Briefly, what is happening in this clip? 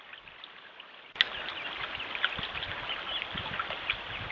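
Shallow stream trickling over stones, picked up by a trail camera's microphone.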